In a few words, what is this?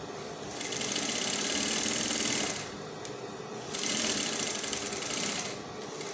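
sewing machine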